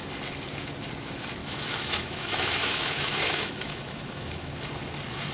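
Thin plastic dog waste bag crinkling as it is handled, louder about two and a half seconds in and again around four and a half seconds in.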